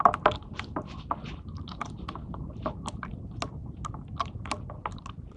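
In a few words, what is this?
spoon stirring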